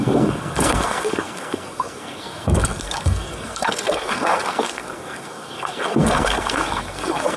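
Paddle strokes splashing and water sloshing against the plastic hull of a Wilderness Systems Tsunami 145 sea kayak, with a few sharp knocks and two deeper thumps, about two and a half seconds in and again near the end.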